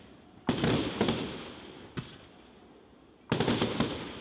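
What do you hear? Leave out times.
Aerial firework shells bursting in steady succession.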